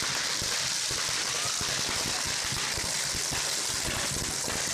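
Fireworks on a torito, a bull-shaped fireworks frame, going off: a steady loud hiss of spark fountains with rapid irregular firecracker pops and cracks, several a second.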